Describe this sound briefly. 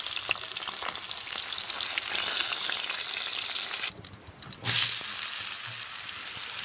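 Food sizzling in a frying pan: a steady hiss dotted with small crackles.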